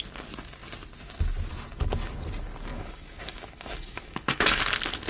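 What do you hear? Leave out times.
Hands crushing crunchy blocks of reformed gym chalk into loose powder: a steady run of dry crunches and crackles.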